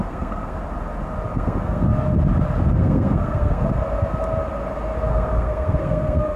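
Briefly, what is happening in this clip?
Sm5 (Stadler FLIRT) electric commuter train approaching and arriving at the station, its drive giving a steady electric whine over irregular low rumbling.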